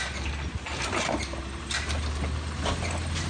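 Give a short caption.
Automated side-loader garbage truck running at low speed, its engine revving up and easing off several times as it moves between carts, with air-brake hiss and scattered clanks.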